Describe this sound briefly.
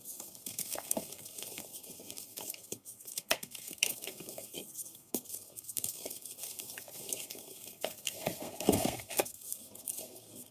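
Chunks of dusty reformed gym chalk crushed and crumbled by hand, with a continual crunching crackle as pieces break apart into loose powder.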